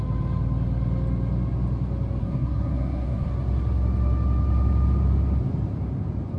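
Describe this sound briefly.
DAF XF 106's PACCAR MX-13 straight-six diesel pulling under load, its revs climbing.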